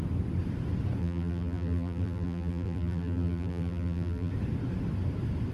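Steady, deep rush of airflow and engine noise inside the cabin of a Boeing 787-8 Dreamliner descending on approach, heard from a window seat beside the wing.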